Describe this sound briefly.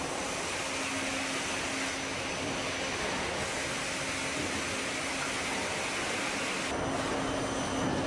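Plywood mill machinery running: the steady noise and hum of a veneer peeling and conveying line.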